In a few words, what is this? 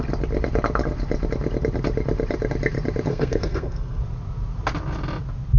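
ticking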